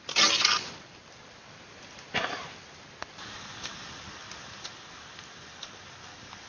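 An iron ladle scraping and stirring in a large iron wok, twice, then a steady sizzling hiss of frying goat blood and meat with scattered small pops from about three seconds in.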